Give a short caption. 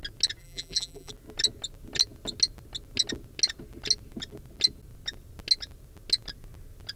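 Kestrel calling.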